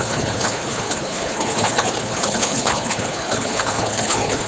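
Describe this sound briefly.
Steady rush of fast-flowing floodwater surging through a street, with faint voices underneath.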